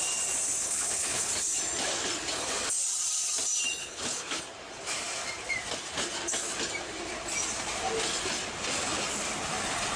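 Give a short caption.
Freight train wagons rolling past close by: a steady clatter and rumble of steel wheels on the rails.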